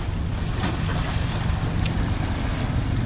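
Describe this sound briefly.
Wind rumbling on the microphone over water lapping, with a faint steady low hum underneath.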